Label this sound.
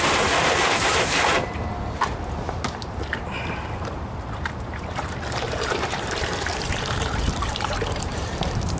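water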